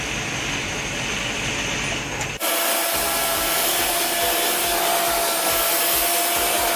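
Truck cab noise on the move: a steady rumble of engine and road. About two seconds in it cuts off abruptly and gives way to a steady whooshing rush with held tones and low pulses that quicken toward the end.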